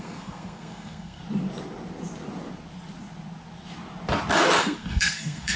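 Acrylic cupping cups and their suction pump being handled: after a few quiet seconds, one loud short rasp a little past four seconds in, then two shorter ones.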